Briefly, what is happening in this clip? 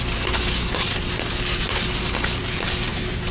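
Stack of football trading cards being thumbed through by hand, card sliding past card, giving irregular soft clicks and ticks of card stock.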